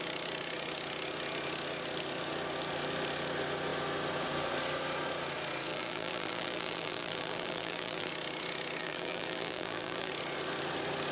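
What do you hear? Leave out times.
1997 Vermeer SC252 stump grinder working a stump. Its 20 hp Honda V-twin gas engine runs steadily under load while the spinning Greenwheel cutter wheel grinds into the wood.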